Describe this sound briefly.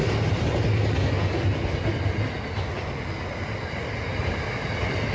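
Container wagons of a long intermodal freight train rolling past, a steady rumble of steel wheels on the rails with some clickety-clack.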